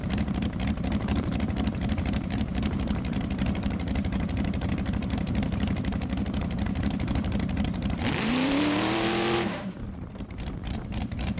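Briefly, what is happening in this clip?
Dragster engine idling loudly and steadily, heard from on board.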